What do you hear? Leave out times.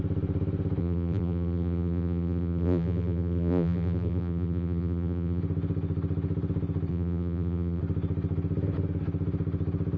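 Honda RS150's single-cylinder engine idling steadily.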